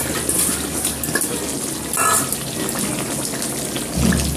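Metal spatula stirring a thick fish curry in a steel karahi over a light sizzle, with a sharp clink of metal on the pan about two seconds in and another knock near the end.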